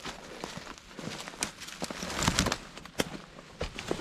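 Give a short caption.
Footsteps crunching and rustling through deep dry fallen leaves and twigs, irregular steps on a steep uphill scramble.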